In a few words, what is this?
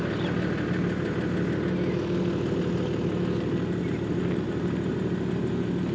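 gunshot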